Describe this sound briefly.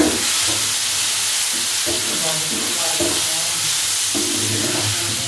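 Onion-tomato masala with freshly added spices sizzling in hot oil in a frying pan while being stirred with a wooden spatula. The spatula knocks and scrapes against the pan several times over the steady sizzle.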